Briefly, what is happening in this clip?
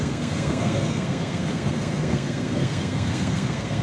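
Electric commuter train (KRL Commuter Line multiple unit) passing close by: a steady rumble of its wheels on the rails.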